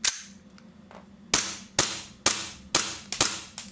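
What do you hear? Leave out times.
WE M&P 9 gas blowback airsoft pistol firing, each shot a sharp crack with the slide cycling.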